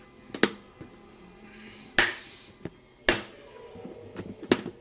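Plastic food container's clip-lock lid latches being snapped shut one after another: four sharp plastic snaps about a second apart, with lighter handling clicks between them.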